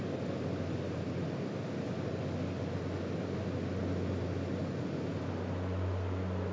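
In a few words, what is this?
waterfall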